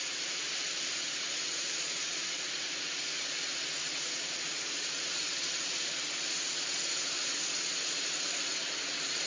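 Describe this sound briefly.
Farm tractor engine running steadily under load while tilling with a rear rotary tiller, a constant drone that grows gradually louder as the tractor approaches.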